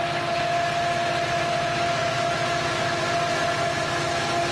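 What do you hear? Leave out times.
Southern Pacific EMD tunnel-motor diesel locomotives working hard past at close range: a loud, steady engine drone with a high whine held on one pitch.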